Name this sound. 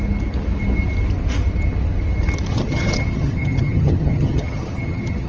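reversing alarm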